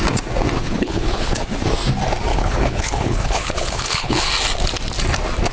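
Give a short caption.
Freezer frost crunching and crackling as it is bitten, chewed and broken apart by hand, a dense continuous crackle.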